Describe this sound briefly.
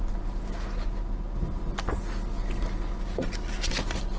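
Paper magazines being handled and set down: a few scattered rustles and light taps, over a steady low hum.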